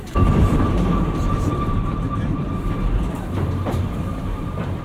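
Ikawa Line passenger train running, heard from inside the coach: a loud, steady rumble of wheels on rail that steps up suddenly just after the start as it crosses onto a bridge, with a thin steady whine over it and a few rail-joint clicks about four seconds in.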